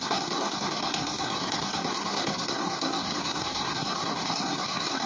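Spirit box (ghost box) radio sweeping through stations, played through a portable speaker: a steady, loud hiss of radio static.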